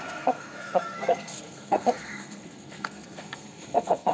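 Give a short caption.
Aseel chicken clucking: short, sharp clucks in three quick bunches.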